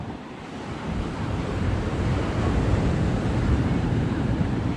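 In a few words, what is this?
ocean surf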